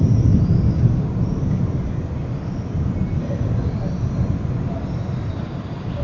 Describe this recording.
recorded june 22nd, 2008, around 10 p. m. project: "hasenbrot - a private sound diary"